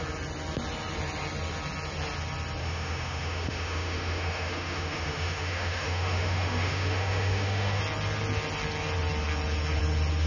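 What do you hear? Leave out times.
Quadcopter hovering overhead, its four motors and propellers making a steady hum of several tones whose pitch steps a little a couple of times as the motors adjust.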